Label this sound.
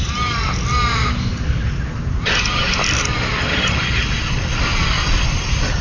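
crow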